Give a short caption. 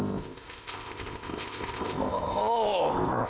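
Mountain bike descending a dirt singletrack at speed: wind buffeting the camera microphone, tyres rolling over the dirt, and a steady run of knocks and rattles from the bike over roots and bumps.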